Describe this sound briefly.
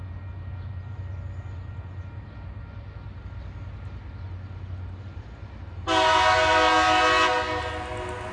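TasRail TR class diesel locomotive approaching with a steady low engine rumble.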